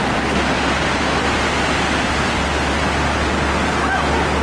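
Steady rushing background noise with no clear source, and a faint brief chirp near the end.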